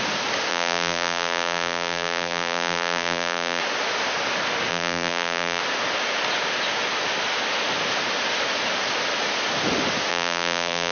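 Rough storm surf breaking continuously on the beach: a steady hiss of churning whitewater, with a slight surge about nine seconds in.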